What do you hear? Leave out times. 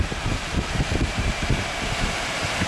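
Strong gusty storm wind buffeting the microphone, a heavy low rumble under a rushing hiss.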